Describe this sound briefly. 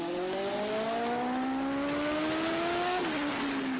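A vehicle engine revving hard under acceleration.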